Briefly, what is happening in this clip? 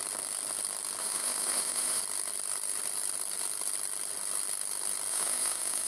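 Flux-cored wire welding arc from a Parkside PFDS 120 A2 gasless welder, crackling steadily without a break as it welds steel.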